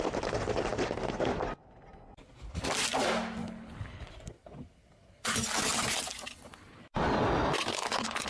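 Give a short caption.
Objects being crushed under a slowly rolling car tyre, in several short separate takes: cracking, crunching and crackling as plastic and packaging break.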